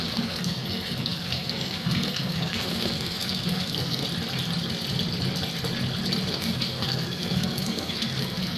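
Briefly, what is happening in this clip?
Steady splashing of a thin stream of water pouring into a shallow tiled pond, like a running tap.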